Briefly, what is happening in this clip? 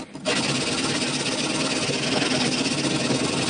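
Hand-sanding a steel bowie knife blade.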